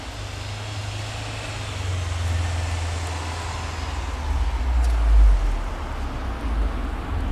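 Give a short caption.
Subaru STi's turbocharged boxer engine running hard as the car drifts on snow, heard at a distance, with the hiss of spinning tyres throwing up snow.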